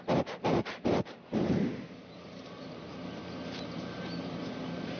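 A cow sniffing and blowing right at the microphone, quick breaths about four a second, which stop about one and a half seconds in. After that a steady low engine hum, like a tractor idling, remains, with a few faint bird chirps.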